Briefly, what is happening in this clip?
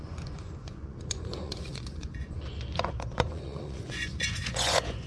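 Hand-tool scrapes and clicks as small air fittings are worked out of an air dryer housing for reuse.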